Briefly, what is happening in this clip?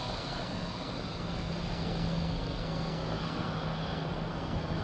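Pilatus PC-12/47 single-engine turboprop on its takeoff roll and lift-off, heard from a distance: a steady propeller hum over a hiss of airport noise.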